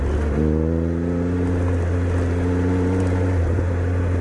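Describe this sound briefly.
Motorcycle engine running under way, its revs climbing and dropping back several times as it accelerates and changes gear, with a steady low engine note underneath.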